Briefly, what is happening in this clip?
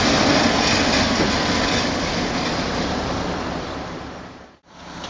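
Tatra T4D trams running past on street track, a steady mechanical rumble of wheels and motors with some road traffic.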